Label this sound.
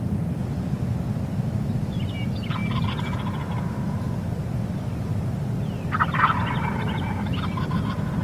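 turkey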